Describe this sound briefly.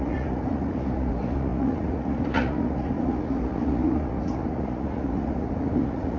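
A priest quietly murmuring the Latin prayers of the Mass over a steady low rumble of room noise. There are a few soft knocks from handling at the altar.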